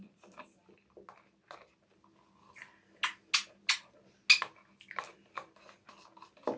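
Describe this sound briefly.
Close-up eating sounds: chewing and cutlery clicking against a bowl. A pet budgerigar chirps in between.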